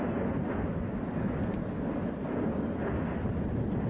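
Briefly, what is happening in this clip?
Deep continuous rumble of an ammunition depot blowing up, heard from a distance, with a few faint sharper cracks from further detonations.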